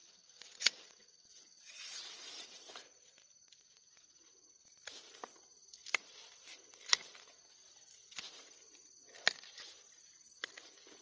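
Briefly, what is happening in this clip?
Irregular sharp snaps and short rustling, tearing bursts over a steady high-pitched drone of insects.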